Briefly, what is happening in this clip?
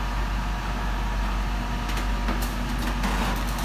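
Volvo EC55D mini excavator's diesel engine running steadily as the machine drives out of a shipping container.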